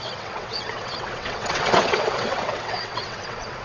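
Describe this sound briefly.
Paintbrush working wet acrylic paint on a plastic palette.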